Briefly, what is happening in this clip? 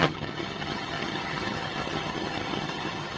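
Steady shortwave static and hiss from a 1950s Telefunken Concertino 7 tube radio's speaker, turned up loud.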